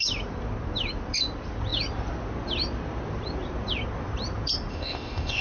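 Caged canaries chirping: a steady run of short, quick falling chirps, about two a second, with three sharper, louder calls among them.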